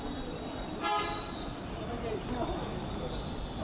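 A single short horn toot about a second in, over background street noise and faint voices.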